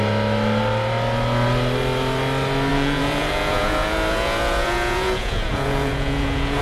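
BMW E46 M3's S54 straight-six at full throttle, heard from inside the cabin, rising steadily in pitch as it revs out toward about 7,000 rpm. About five seconds in, the pitch drops with an upshift and starts climbing again.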